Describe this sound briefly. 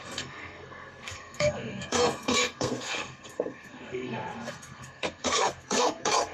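Metal spatula and ladle clinking and scraping against a kadai and an aluminium pressure cooker as vegetables are scooped into the dal.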